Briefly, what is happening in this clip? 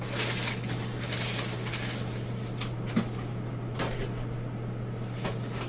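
Scattered light clicks and rustles of trading cards and foil pack wrappers being handled on a table, over a steady low electrical hum.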